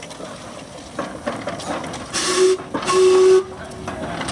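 Steam whistle on the Steam Elephant, a replica early colliery locomotive, sounding two blasts about two and a half seconds in, a short one and then a slightly longer one, each a steady tone with a rush of steam hiss. Between and around them, softer steam hiss and irregular clanks of the engine as it moves off.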